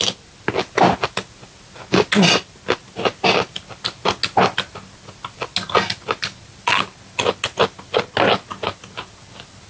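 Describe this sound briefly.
Close-miked eating sounds: an irregular run of short clicks and smacks from chewing, with the small taps of chopsticks against the dish.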